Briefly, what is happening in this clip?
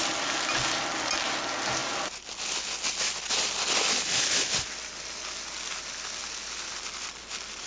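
Kitchen food-prep sounds: chopsticks stirring and tossing sauce-coated food in a nonstick pan, with rustling and scraping.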